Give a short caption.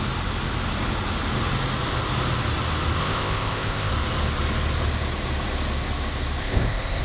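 Grob G115's piston engine and propeller droning steadily, heard from inside the cockpit together with airflow noise, during the approach and landing.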